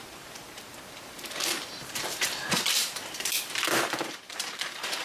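Plastic model-kit sprue and its packaging being handled: rustling and clattering start about a second in, with a sharp knock about three and a half seconds in.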